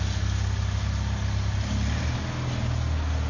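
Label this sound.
trowel engine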